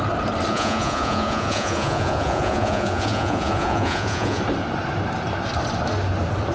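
An electric tram running past on street tracks amid city traffic: a steady rumble with a faint high whine and a few scattered clicks.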